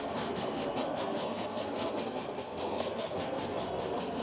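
Express trains running on adjacent tracks, heard from an open coach doorway: a loud, steady rush of wheels on rails with no let-up.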